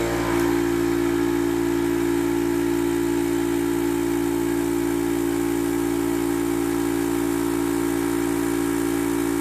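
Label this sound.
air compressor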